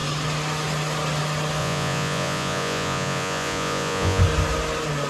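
A kitchen appliance's motor running with a steady hum, its pitch dropping slightly about five seconds in.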